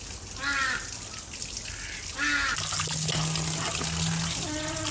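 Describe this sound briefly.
Waterfowl calling.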